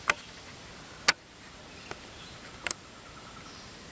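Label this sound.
clicks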